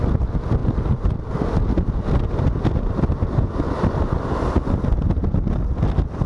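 Wind buffeting the microphone of a moving Yamaha XMAX 125 scooter: a loud, steady, low rush with no clear engine note standing out.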